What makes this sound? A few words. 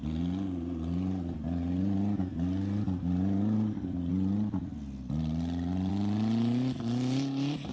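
buggy engine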